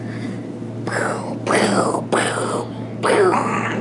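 A voice making four short, breathy vocal sounds without words, each falling in pitch.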